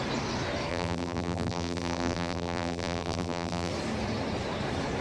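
Steady outdoor background hum of distant city traffic, even and without separate events.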